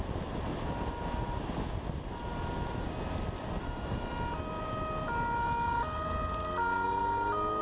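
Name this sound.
police siren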